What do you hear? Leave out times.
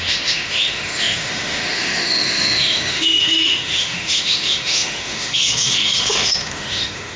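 Budgerigars chattering: a continuous run of short, high chirps and warbles that comes in busier clusters.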